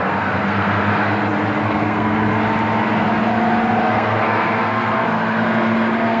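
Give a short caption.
Traffic on the streets below.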